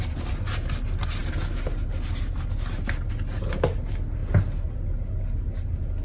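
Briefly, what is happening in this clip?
Hands handling a ring binder's plastic cash envelopes, paper challenge pages and a sticker sheet.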